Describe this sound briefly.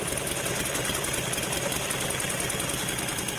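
Buell XB12SS Lightning's 1203 cc air-cooled V-twin engine idling steadily, with no revving.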